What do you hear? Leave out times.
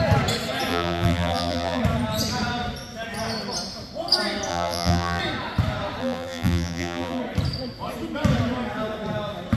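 A basketball being dribbled on a hardwood gym floor in repeated sharp bounces during live play, mixed with players and spectators talking and calling out in a large gym hall.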